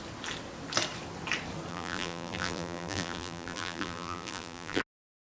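Fork stirring raw chicken pieces through a yogurt and spice marinade in a glass bowl: faint wet squishing with light clicks, about two strokes a second. The sound cuts off to complete silence about five seconds in.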